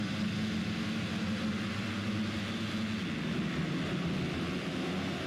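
A full start line of motocross bike engines revving hard together at the starting gate. Near the end the engine note changes as the pack launches off the line.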